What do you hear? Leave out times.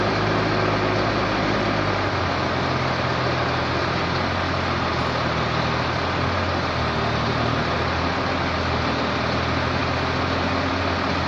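A heavy truck's diesel engine runs, its low pitch shifting a couple of times as it manoeuvres, over a steady hiss.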